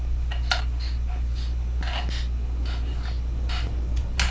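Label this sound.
ratchet wrench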